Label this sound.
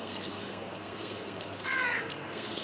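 crow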